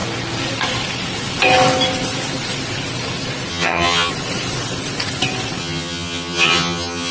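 Shrimp sizzling in a wok while a metal spatula stirs them, knocking and scraping against the pan about six times. Each knock rings briefly, and the loudest comes about three seconds in.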